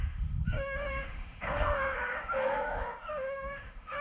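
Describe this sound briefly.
A pack of rabbit hounds baying in long, repeated, overlapping howling calls, the sound of dogs running a rabbit's scent trail.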